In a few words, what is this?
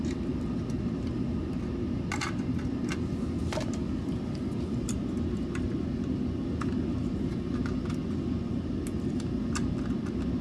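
mouse parts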